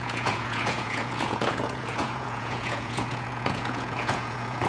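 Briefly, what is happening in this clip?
Battery-powered Hot Wheels track booster running with a steady whir and hum, with scattered clicks and rattles of die-cast cars on the plastic track.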